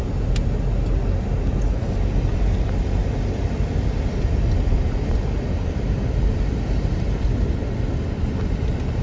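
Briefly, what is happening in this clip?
Steady low rumble heard from inside a car's cabin as it drives on a snow-covered road: engine and tyre noise.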